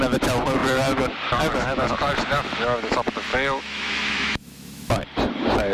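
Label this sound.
aircraft radio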